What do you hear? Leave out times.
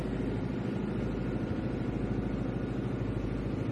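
Motorboat engine running steadily while the boat is underway, with rushing wind and water noise over it.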